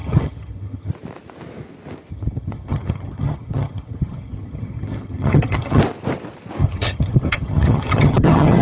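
Sparse handling sounds around a parked car, with no added effects: a faint background, then scattered clicks and knocks, and a louder rustling, bumping stretch with sharp clicks near the end, as of a seatbelt being undone and a car door being opened.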